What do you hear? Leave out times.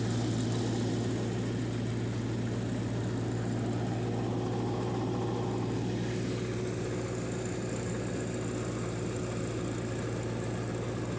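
1949 Ferguson TO-20 tractor's four-cylinder Continental engine running steadily at a constant speed while pulling a loaded hayrack wagon, heard close up from the driver's seat.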